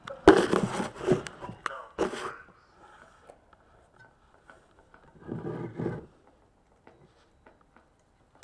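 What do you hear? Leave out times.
Handling noise as the camera is moved and a speaker wire and connector are fiddled with.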